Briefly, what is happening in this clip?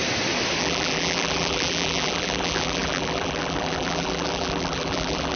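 Mountain stream cascading over boulders: a loud, steady rush of white water.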